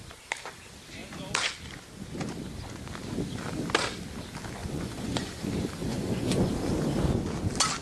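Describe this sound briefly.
Softball fielding practice.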